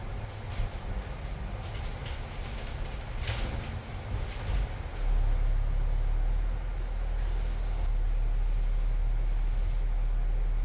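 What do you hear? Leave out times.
Alexander Dennis Enviro500 double-decker bus running, heard from its upper deck: a low engine drone that shifts in pitch and level several times as the bus drives on. Scattered clicks and rattles come through the cabin.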